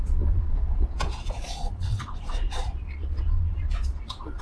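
Close-miked chewing and lip-smacking of a person eating boiled dumplings: a quick run of wet mouth clicks and smacks over a steady low hum.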